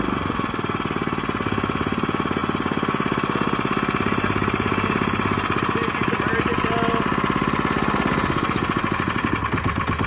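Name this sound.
small engine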